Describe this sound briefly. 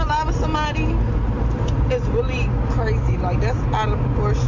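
A voice going on continuously over a steady low rumble of a car cabin.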